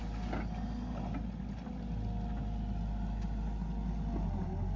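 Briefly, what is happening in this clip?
Hydraulic excavator digging: its diesel engine runs steadily under load while the hydraulics whine, rising and falling in pitch as the boom and bucket move. Sharp knocks from the bucket and linkage come at irregular moments throughout.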